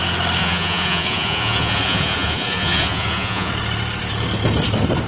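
Swaraj 744 FE tractor's three-cylinder diesel engine running steadily while the tractor pulls a loaded trolley through soft paddy-field mud, its pitch shifting slightly a couple of times.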